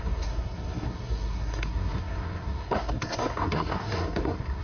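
Steady low rumble inside a car, with scattered clicks and rustling from a phone being handled, the busiest stretch about three seconds in.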